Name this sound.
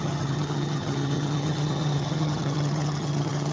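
truck engine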